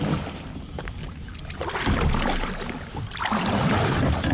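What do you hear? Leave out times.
A kayak paddle dipping and pulling through the water in repeated splashing strokes, with water sloshing around the hull.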